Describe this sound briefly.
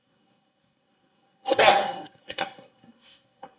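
Small dog barking.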